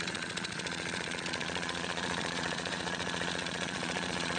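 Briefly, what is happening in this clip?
185-type single-cylinder diesel engine running steadily under load, with the rapid beat of a single cylinder, as it drives a water pump. Muddy water gushes from the discharge pipe and splashes onto the ground.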